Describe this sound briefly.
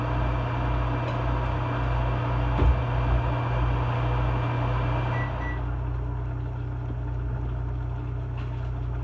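Steady electrical hum from an over-the-range microwave and its vent fan.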